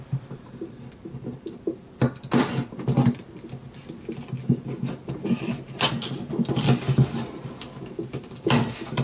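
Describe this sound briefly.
Plastic blister packaging being cut and pried open with a small knife blade: irregular sharp clicks and crackles of the stiff plastic, with a couple of short scraping rustles.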